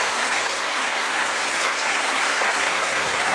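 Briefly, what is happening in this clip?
Steady applause from a crowd: the seated audience and a row of children clapping together.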